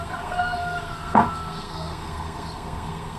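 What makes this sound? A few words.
ambience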